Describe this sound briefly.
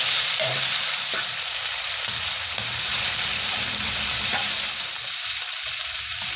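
Onion, green peas and cubed chayote roots frying in oil in a nonstick wok, sizzling steadily with the occasional scrape and knock of a spatula stirring.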